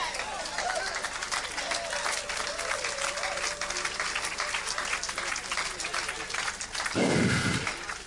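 Congregation responding with scattered hand clapping and faint, distant voices. A brief loud noise comes near the end.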